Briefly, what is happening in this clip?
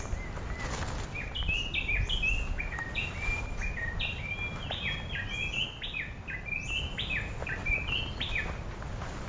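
A bird singing faintly: a long run of quick, short chirping notes that step up and down in pitch, over a low outdoor background hiss.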